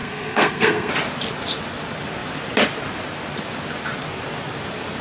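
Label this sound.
lipstick tube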